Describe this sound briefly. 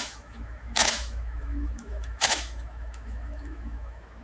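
VanDyke 3x3 speed cube's plastic layers being turned by hand, clacking with each turn.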